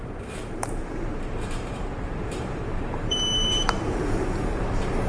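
Wireless remote meat thermometer switching on, giving one high beep about half a second long, with a light click half a second in and another just after the beep.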